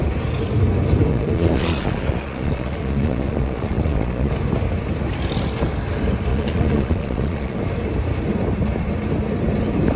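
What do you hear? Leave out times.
Steady road noise from a moving vehicle: its engine running at cruising speed with wind on the microphone.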